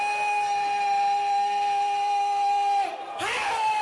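A man's voice holding one long, steady high note through the loudspeakers over a cheering crowd, breaking off about three seconds in.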